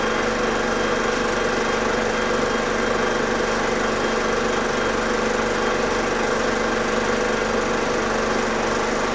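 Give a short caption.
A steady mechanical hum made up of several fixed tones over a constant hiss, unchanging in pitch and loudness throughout.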